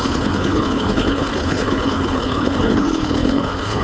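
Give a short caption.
KTM 300 two-stroke enduro dirt bike's engine running under the rider at changing throttle, heard close from the on-bike camera.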